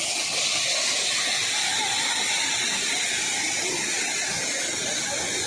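Waterfall water rushing over rock and into its pool, a steady hiss.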